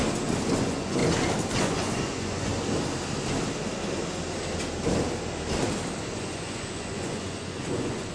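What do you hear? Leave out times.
Cabin noise of a double-decker bus on the move: a steady rumble of engine and road, with the body and fittings knocking and rattling several times.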